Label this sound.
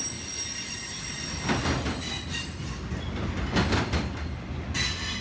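freight train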